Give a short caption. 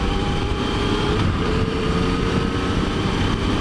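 Yamaha FJ-09's three-cylinder engine running at a steady cruising throttle, heard from inside the rider's helmet over wind and road rush. Its note climbs slowly.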